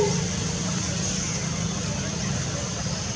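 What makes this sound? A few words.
background ambience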